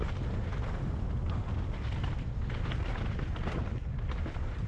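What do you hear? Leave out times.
Wind buffeting the microphone over the rolling noise of a mountain bike's tyres on a loose, rocky dirt trail at speed, with scattered knocks and clatter from the bike hitting rocks and roots.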